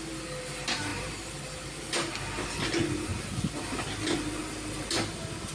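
JCB 3DX backhoe loader's diesel engine running under load while the backhoe arm digs, with a steady hum and five sharp knocks from the arm and bucket, about one a second.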